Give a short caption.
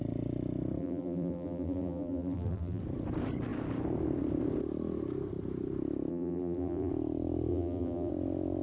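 A 125cc dirt bike engine running while being ridden, its revs rising and falling as the throttle changes.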